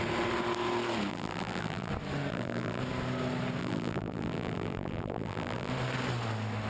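Race car engines running at speed on the track, the engine note dropping in pitch in steps several times. A car passes close by near the end.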